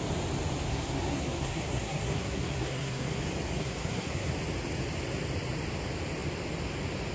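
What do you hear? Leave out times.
Muddy, rain-swollen river water pouring over a low weir: a steady rushing noise with a strong low rumble.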